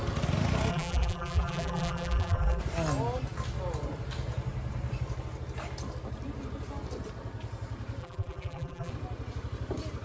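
Motorcycle engine idling with a steady low pulse, a little louder in the first few seconds, with a few brief voices over it.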